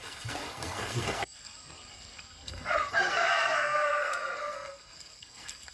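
A rooster crowing once: a single drawn-out call of about two seconds, about halfway through, dropping slightly in pitch as it ends.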